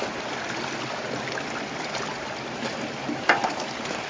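Steady splashing and running water in a shallow hatchery raceway, stirred by people wading and working a seine net and dip baskets among trout fingerlings. One short, sharp sound stands out about three and a half seconds in.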